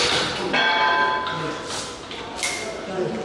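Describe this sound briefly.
Cable machine weight stack clanking during reps: several sharp metallic clanks, some of them ringing briefly.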